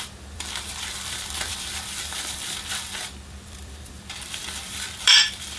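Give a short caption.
Shaving brush whisking shaving cream into a lather in a bowl.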